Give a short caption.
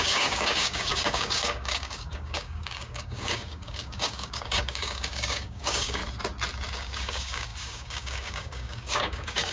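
Scissors snipping through a magazine page, many short irregular cuts with paper rustling and crinkling between them.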